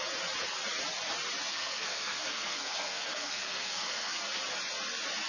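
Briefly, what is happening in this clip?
A steady, even hiss with no separate sounds in it.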